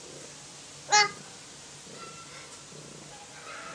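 A domestic cat's single short meow, about a second in.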